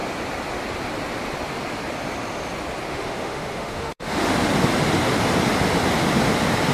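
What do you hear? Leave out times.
A muddy river in flood rushing past, a steady noise of fast-flowing water.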